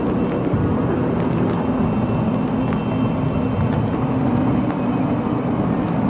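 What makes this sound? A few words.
drone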